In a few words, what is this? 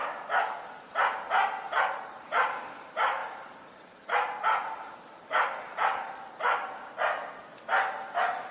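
dog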